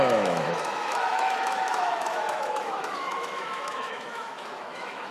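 A ring announcer's drawn-out call of the winner's name, the last syllable gliding down in pitch and ending about half a second in, over crowd cheering and clapping that fade away.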